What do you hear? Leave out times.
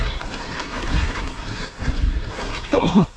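E-mountain bike tyres crunching and knocking over loose rocks on a steep climb, the rear wheel losing grip, with the rider grunting with effort a couple of times.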